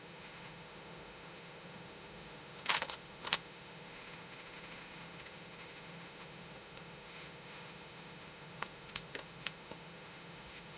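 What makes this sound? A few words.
drawing on paper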